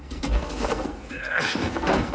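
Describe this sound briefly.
Wooden creaks, knocks and scuffling, like an old attic's boards and objects being disturbed.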